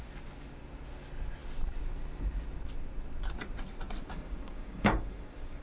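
Wind buffeting the microphone as a low rumble, with a few light clicks and then two sharper knocks in the second half as a metal acetone can is picked up and handled.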